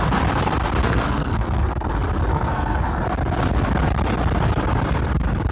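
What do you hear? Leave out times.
Steady road and engine noise of a car cruising at highway speed, heard inside the cabin, mostly a low rumble.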